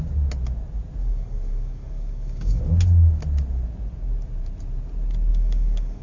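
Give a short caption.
Steady low hum inside a parked car's cabin.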